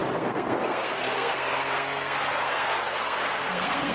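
Steady rush of wind and road noise from a vehicle moving at racing speed, with a faint low hum setting in about a second in.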